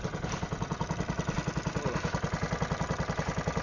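Small engine of a fishing boat running steadily, with a fast, even beat of about a dozen pulses a second.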